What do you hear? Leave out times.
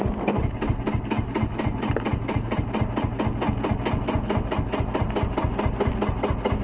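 1949 Field Marshall Series 2 single-cylinder two-stroke diesel running steadily in gear.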